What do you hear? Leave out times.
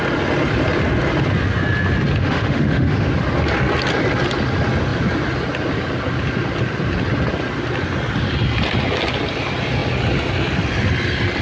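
Wind buffeting the microphone of a moving vehicle, a loud, uneven low rumble with engine noise running underneath.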